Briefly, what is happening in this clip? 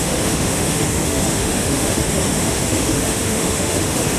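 Steady rushing of river water pouring over a low concrete weir, a constant even roar with no breaks.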